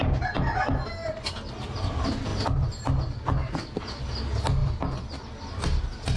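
Heavy butcher's knife chopping goat meat on a round wooden chopping block: about a dozen sharp chops at an uneven pace, some in quick pairs.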